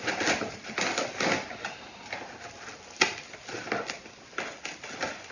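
Packaging rustling and crinkling as a potted plant is unwrapped and handled, with irregular clicks and taps and one sharper click about three seconds in.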